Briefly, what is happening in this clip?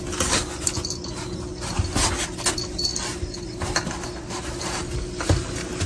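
Puppies wrestling in play: scattered scuffles, knocks and clicks, with the metal tags on a collar jingling.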